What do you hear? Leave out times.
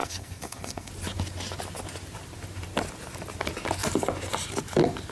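Handling noise of a watch on its pillow cushion being pushed into and lifted out of a wooden watch box: scattered soft knocks, clicks and rustles.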